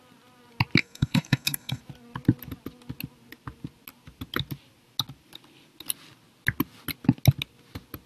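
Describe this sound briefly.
Computer keyboard typing: quiet key clicks in quick, irregular runs.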